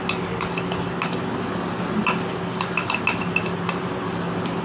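A spoon scraping and clinking against glass bowls as thick cream is scooped from a small bowl into a larger one: irregular light clicks with a few short ringing clinks, over a faint steady hum.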